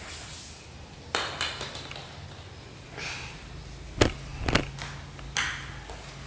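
A few scattered light taps and knocks, the loudest two about half a second apart near the middle, with soft rustling in between.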